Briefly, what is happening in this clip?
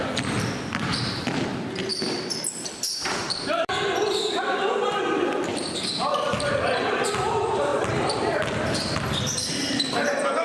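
A basketball being dribbled on a gym floor, repeated bouncing thuds, under the continuous talk and calls of players.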